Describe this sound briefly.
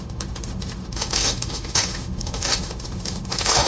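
Foil trading-card pack being torn open and crinkled by hand.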